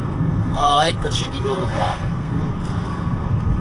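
Steady low rumble like road noise inside a moving car, under a man's voice speaking a few words about one and two seconds in.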